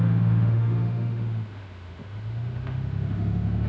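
Steady low drone of vehicle engines. It drops away and settles lower a little under halfway through, then builds again.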